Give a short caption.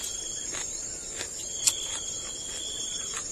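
Insects calling.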